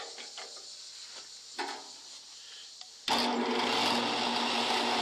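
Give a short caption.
A few clicks and knocks as the wooden spoon blank is handled.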